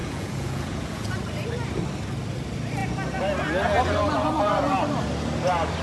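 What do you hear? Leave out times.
A vehicle engine running steadily.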